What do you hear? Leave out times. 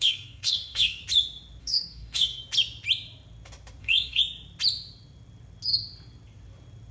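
Kolibri ninja (van Hasselt's sunbird) singing.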